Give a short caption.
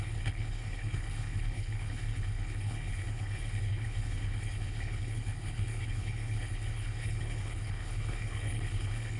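Light airplane's piston engine and propeller running at low power while taxiing, a low pulsing drone.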